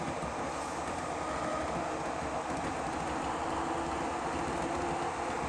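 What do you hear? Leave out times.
Nagoya Municipal Subway 3000 series train running underground, heard from inside the car.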